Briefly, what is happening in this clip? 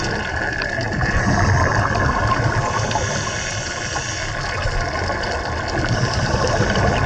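Scuba diver's regulator breathing underwater.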